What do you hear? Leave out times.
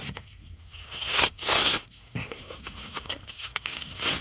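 A paper mailer envelope being torn open by hand: irregular rips and crinkling paper.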